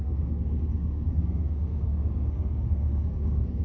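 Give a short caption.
Interior running noise of a JR 113 series electric train pulling away from a station stop and picking up speed: a steady low rumble from the wheels on the rails and the traction motors.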